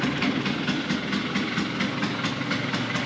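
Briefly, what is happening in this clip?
LML Star Deluxe 150 scooter's single-cylinder engine running just after starting.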